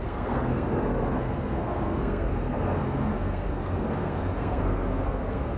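A train running at the station, a steady low drone with no sudden changes.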